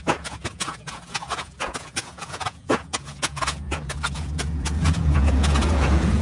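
Steel bar striking and breaking up concrete: a rapid run of sharp knocks, several a second. A low rumble builds in the second half and is loudest near the end.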